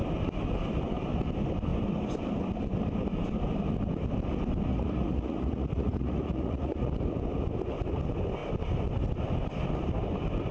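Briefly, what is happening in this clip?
Wind buffeting a microphone held out of a moving steam train's carriage window, over the steady running noise of the train on the track.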